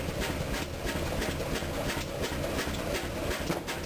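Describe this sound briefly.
1924 Chicago Pneumatic 50 hp horizontal diesel engine running steadily, with a fast, even run of clicks and knocks over its steady mechanical sound.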